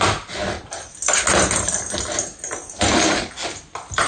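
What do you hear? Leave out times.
Plastic ball rattling and rolling inside a round cat track toy as a kitten bats at it through the holes: irregular bursts of hard plastic clatter and knocks.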